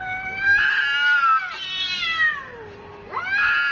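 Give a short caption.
Cats caterwauling: a string of long, drawn-out, wavering yowls, one after another, the hostile yowling of cats squaring up before a fight.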